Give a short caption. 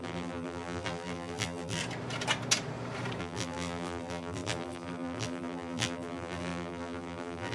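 Light clicks and taps of HO-scale model freight cars being handled and set on the rails.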